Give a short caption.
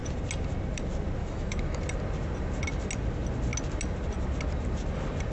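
Wrench turning a brass reusable hose fitting onto a rubber hose.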